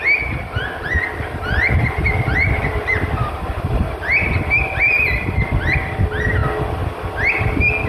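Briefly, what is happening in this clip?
Cockatiel singing.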